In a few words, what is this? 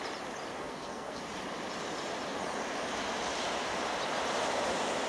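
surf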